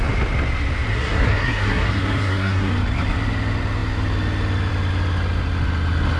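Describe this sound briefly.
Adventure motorcycle engine running while being ridden on the road, under steady wind and road noise.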